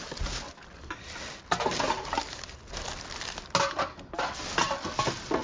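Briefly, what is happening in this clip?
A black plastic rubbish bag rustling and crinkling as hands rummage through it in a plastic wheelie bin. Cans and bottles clink and knock irregularly among the rubbish.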